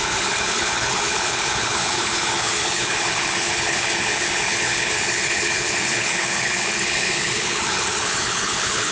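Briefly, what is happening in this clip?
Vacuum cleaner running steadily, a continuous rush of air through its hose with a faint even motor whine.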